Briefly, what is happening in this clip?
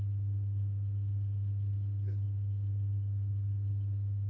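Steady, loud low electrical hum with fainter higher overtones, unchanging in pitch and level.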